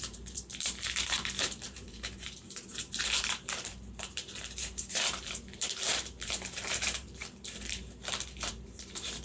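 Trading card pack being torn open by hand, its wrapper crinkling with irregular crackles and tears.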